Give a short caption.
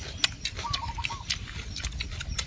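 Eating sounds: chopsticks clicking against small rice bowls, with scattered clicks throughout.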